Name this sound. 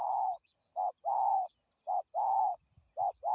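dove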